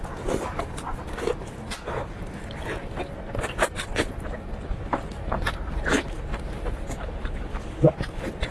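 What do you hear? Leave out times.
Close-miked eating of a braised sheep's head: wet chewing and lip smacking, with meat and bone being pulled apart by gloved hands, an irregular run of short clicks and squelches.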